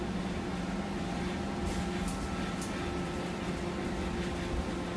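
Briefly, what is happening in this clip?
Scania K230UB single-deck bus heard from inside the passenger cabin while cruising at steady speed. The rear engine gives a steady low drone over tyre and road noise, with a few light rattles from the cabin fittings.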